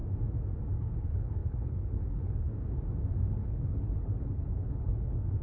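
Steady road and engine rumble of a car driving along, heard from inside the moving car, with no distinct events.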